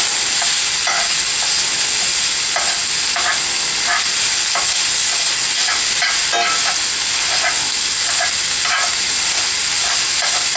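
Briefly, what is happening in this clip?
Sausage sizzling as it browns in a cast iron skillet, with a metal spoon scraping and clicking against the pan as the meat is broken into small crumbles.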